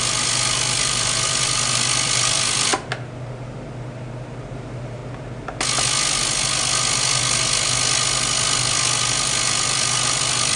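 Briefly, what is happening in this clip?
Ultrasonic cleaning bath running, a loud steady hissing buzz of cavitation in the tank.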